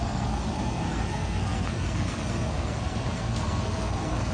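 Steady low rumble of an idling bus engine.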